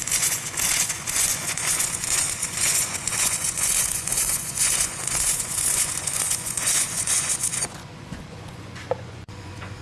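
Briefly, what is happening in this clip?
Aluminum stick electrode arc welding an aluminum T-joint: the arc crackles steadily.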